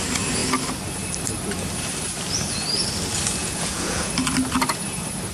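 Forest ambience: a steady insect drone with scattered light clicks and rustles, and a couple of short high chirps about two seconds in and another near the end.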